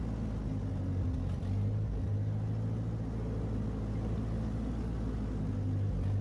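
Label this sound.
tractor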